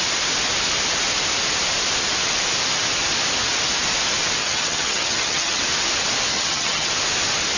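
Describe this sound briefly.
Waterfall: a loud, steady hiss of falling water that stays even throughout, brightest in the high treble.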